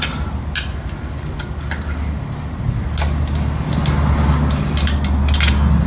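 Scattered metal clicks and ticks from hands and an Allen wrench working the seat-mast collar clamps of a folding tandem bicycle frame, over a low steady hum.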